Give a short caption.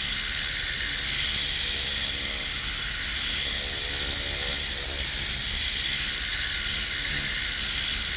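Tornador compressed-air cleaning gun blowing on car floor carpet: a steady, loud, high hiss of air from the nozzle.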